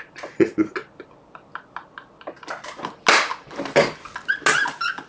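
A man laughing hard in short, breathless bursts, with two sharp, loud outbursts about three and a half and nearly five seconds in.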